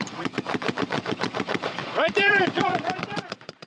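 Automatic weapon fire: a fast, steady run of shots about eight a second, ending abruptly just before the end.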